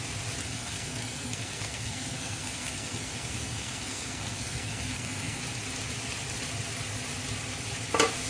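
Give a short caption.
Sausages, cabbage and corn sizzling as they are stir-fried in a frying pan, with a few sharp knocks against the pan.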